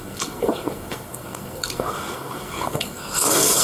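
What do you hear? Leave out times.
A person eating curry udon with meatballs from a bowl with chopsticks: quiet chewing and mouth noises with scattered small clicks and a few short noisy bursts.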